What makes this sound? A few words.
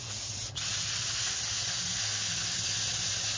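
plasma cutter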